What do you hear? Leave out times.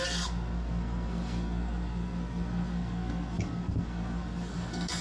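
A spoon stirring and scraping food in a dish, knocking against its sides: a few scattered knocks.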